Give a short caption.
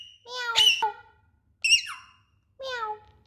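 Alexandrine parakeet chattering in short, speech-like phrases with rising and falling pitch, broken by pauses.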